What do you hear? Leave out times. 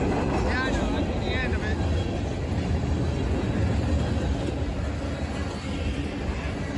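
Freight cars of a long Union Pacific train rolling past close by: a steady rumble of steel wheels on rail, with short high squeals from the wheels now and then.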